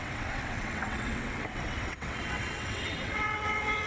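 Steady street noise with a long horn, a steady many-toned blare that dies away near the start and sounds again from about three seconds in.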